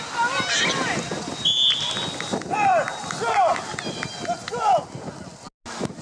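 People shouting and calling out during a flag football play, with several drawn-out falling calls. A short, high referee's whistle blast sounds a little under two seconds in, the signal that the play is over.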